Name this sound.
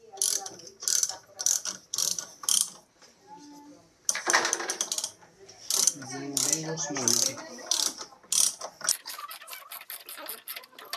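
ratchet wrench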